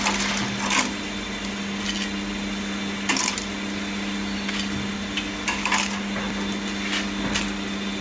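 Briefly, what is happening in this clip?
Metal tongs clicking and tapping against a fryer basket and a ceramic plate as deep-fried rolls are lifted out and plated, about ten short knocks spread irregularly. A steady low hum of kitchen equipment runs underneath.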